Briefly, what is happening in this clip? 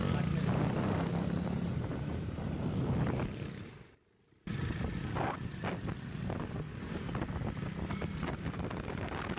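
Small motorcycle engines running at road speed while riding alongside each other.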